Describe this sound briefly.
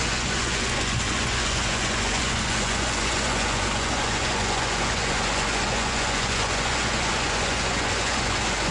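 Steady noise of a motorboat under way: a low engine drone beneath a constant rush of water and air.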